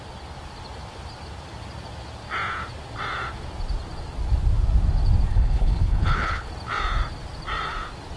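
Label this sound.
bird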